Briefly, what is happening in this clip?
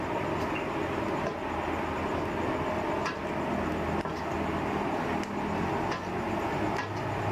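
Metal ladle scraping and knocking against a steel wok as red chillies and shallots are dry-roasted for chilli paste.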